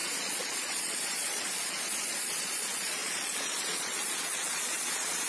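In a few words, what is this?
stream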